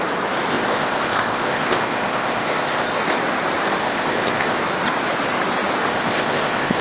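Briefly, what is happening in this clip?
Steady rushing of a mountain stream running through the gorge, with a few faint clicks scattered through it.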